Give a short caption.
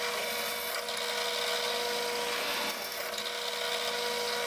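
Several sharp clicks of a center punch marking screw holes in a metal frame.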